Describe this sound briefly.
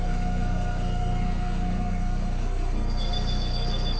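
Karosa B961 city bus heard from inside the cabin.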